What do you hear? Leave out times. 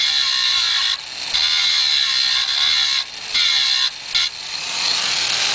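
Electric angle grinder grinding down the broken-off, thread-mangled end of a seat bolt so its nut can be undone. It is a loud, high grinding with about a dozen brief dips in level.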